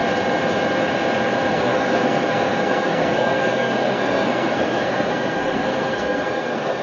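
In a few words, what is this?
seed conveyor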